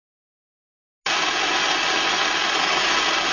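Silence, then about a second and a half in a steady hiss from a hand-held MAP gas torch flame cuts in suddenly and holds evenly.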